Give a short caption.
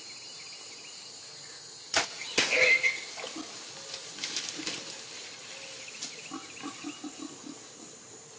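Steady high insect buzzing with a repeating pulsed trill.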